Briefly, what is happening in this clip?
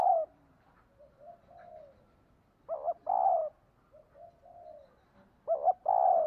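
Female spotted dove cooing.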